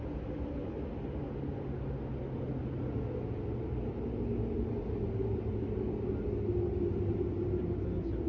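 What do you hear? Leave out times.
Running sound inside a JR 205 series 3100 electric train car with field-added excitation control.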